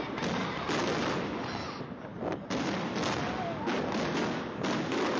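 Aerial fireworks shells bursting in quick succession, loud, the bangs following one another with barely a pause.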